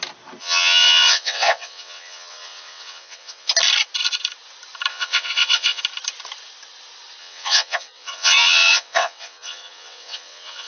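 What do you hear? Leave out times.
Cordless drill running in several short bursts.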